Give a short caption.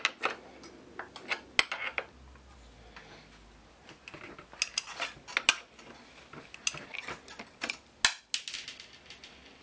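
Hand tools on a bicycle crank: irregular metal clinks, clicks and scrapes as a hex key undoes the crank bolt and a crank puller is threaded in and turned to pull the crank arm off a Bosch mid-drive motor's spindle.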